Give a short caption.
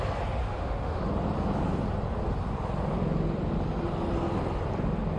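Yamaha XMAX maxi-scooter being ridden on the road: steady engine hum with wind and road noise.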